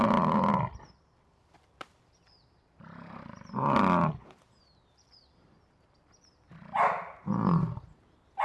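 Bison bellowing: a long bellow at the start, another about three and a half seconds in, then three shorter calls near the end, over faint birdsong.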